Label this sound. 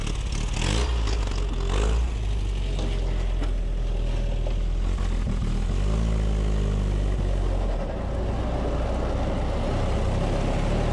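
jeep engine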